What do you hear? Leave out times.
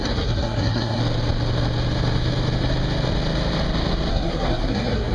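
Suzuki V-Strom motorcycle engine running under way, a steady hum whose pitch shifts a little now and then as the speed changes, over a continuous rush of wind and road noise.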